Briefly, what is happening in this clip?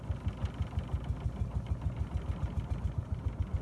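Engine of a wooden motorboat running under way, a steady rapid thumping beat.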